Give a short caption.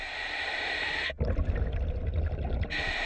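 Heard through an underwater microphone: a diver breathing through an air regulator, two long breaths each with a loud rush of bubbles and regulator hiss. Between them come faint scrapes and clicks of a hand scrub pad working over a fouled boat hull.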